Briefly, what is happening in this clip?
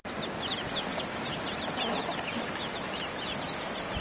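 A crowd of ducklings and chicks peeping nonstop, many short high peeps overlapping at once.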